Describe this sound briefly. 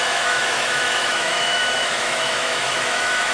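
Hair dryer running steadily: a constant rush of blown air with a high, unchanging motor whine.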